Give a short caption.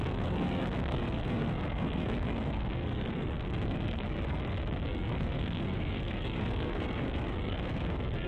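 70mm electric ducted fan (SAPAC MB-1) running steadily in flight, heard together with loud, steady wind noise on the microphone.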